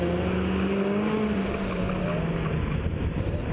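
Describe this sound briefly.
An autocross car's engine running hard through a coned course, its pitch repeatedly climbing under acceleration and falling as it lifts and brakes for the turns.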